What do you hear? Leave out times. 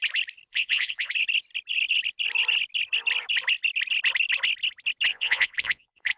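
Common quail calling: a loud, rapid, near-continuous run of high-pitched chirping notes, broken by a few short pauses.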